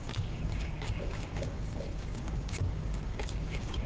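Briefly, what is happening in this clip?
Baseball trading cards being slid one by one off a handheld stack, giving soft irregular clicks and card-on-card slides over a low steady hum.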